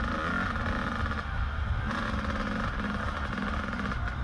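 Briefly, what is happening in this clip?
Kawasaki KDX220's single-cylinder two-stroke engine under riding load, revs rising and falling repeatedly as the throttle is worked.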